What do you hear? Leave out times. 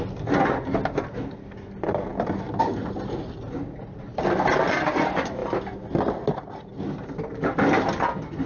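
Empty cans and plastic bottles being fed one at a time into a TOMRA reverse vending machine.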